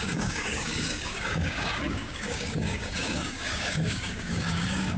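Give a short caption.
Car windshield wipers sweeping through heavy rain, heard inside the car cabin.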